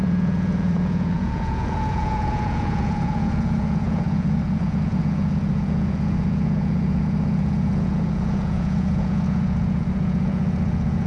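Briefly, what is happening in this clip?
A car running.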